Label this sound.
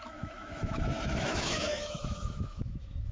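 electric motor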